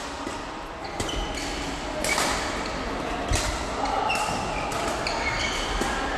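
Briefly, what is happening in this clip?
Badminton rackets striking the shuttlecock during doubles rallies: many sharp strikes at irregular intervals, echoing in a large sports hall, with background voices.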